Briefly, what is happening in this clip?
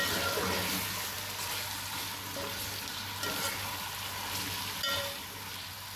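Raw chicken pieces sizzling in hot oil with fried onions in an aluminium pot while they are stirred and turned over.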